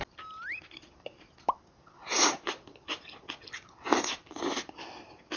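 Noodles being slurped and chewed: three loud, short slurps of stir-fried udon, the first a little under two and a half seconds in and two close together near the end, with soft mouth clicks between. A short rising tone sounds about half a second in.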